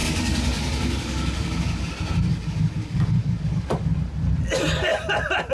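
Nissan Skyline R32 GT-R's twin-turbo straight-six coming off a burnout: the loud spinning-tyre and high-rev noise drops away at the start and the engine settles to a low, steady idle rumble. Two sharp clicks come in the middle.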